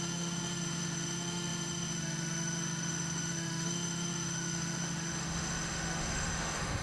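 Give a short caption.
Small quadcopter drone's electric motors and propellers buzzing steadily with a high whine as it comes down to the ground.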